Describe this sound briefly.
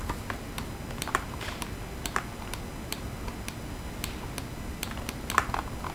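Scattered, irregular clicks of a computer keyboard and mouse being operated, about a dozen over the stretch.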